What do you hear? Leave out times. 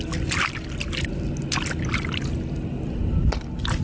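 Shallow muddy water sloshing and splashing as hands and legs work through it among water plants, with irregular splashes and rustling of stems and leaves.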